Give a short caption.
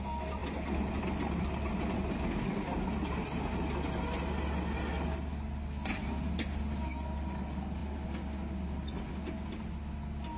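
Sumitomo SH120 crawler excavator running steadily while it travels and turns on its steel tracks, with sharp clanks now and then from the track links.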